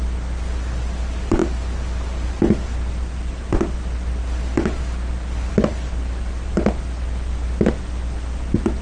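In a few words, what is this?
footsteps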